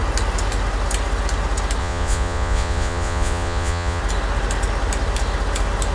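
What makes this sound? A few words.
diesel locomotive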